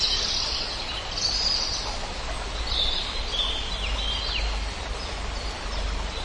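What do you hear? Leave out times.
Several small birds chirping and trilling in short high phrases, scattered throughout, over a steady hiss of distant flowing water.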